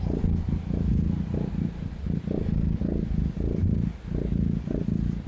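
Tortoiseshell kitten purring while her chin is scratched: a faint, low, rhythmic rumble that pulses a couple of times a second.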